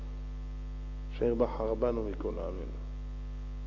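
Steady low electrical mains hum, a constant drone heard clearly in the pauses. A man speaks a short phrase in the middle.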